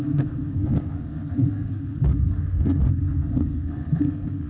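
Wind and water noise rumbling on a helmet camera's microphone aboard a Flying Junior sailing dinghy under way, broken by irregular sharp clicks and knocks.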